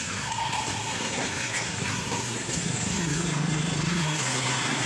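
A motor vehicle's engine running, growing louder about three seconds in and easing off near the end, as a vehicle passes on the road. A few light knocks are heard in the first half.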